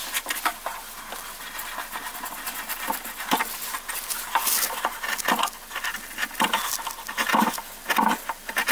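Knife blade scraping and cutting at wooden dowel plugs set in the cabinet's floor, trimming them flush: irregular short scrapes and sharp clicks, louder and more frequent in the last few seconds.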